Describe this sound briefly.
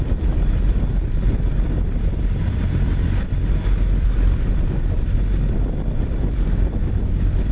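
Quadcopter drone motors and propellers picked up by the onboard camera.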